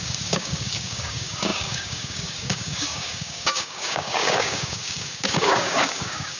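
A wooden stick stirring and scraping through crushed green ice in a large metal pot, with grainy scratching strokes from about three and a half seconds in. Before that there is a low hum with a sharp click about once a second.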